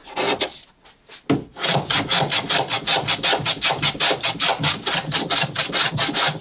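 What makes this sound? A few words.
file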